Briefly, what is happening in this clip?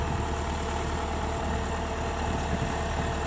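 Kubota DC-105X combine harvester's diesel engine running steadily while the machine stands still, a continuous hum with a strong low rumble.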